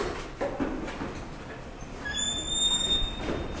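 A few knocks and footsteps around a hallway door, then a high, steady squeak about a second long near the middle.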